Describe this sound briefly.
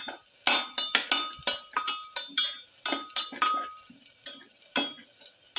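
Garlic cloves being stirred as they sauté in oil in a stainless steel pan: a light, steady sizzle under frequent irregular scrapes and clinks of the stirrer against the metal, some of which ring briefly.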